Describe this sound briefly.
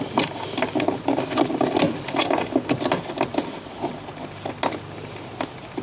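Hand screwdriver driving a screw into an aluminium e-brake pedal cover: irregular small clicks and ticks of the tool and metal.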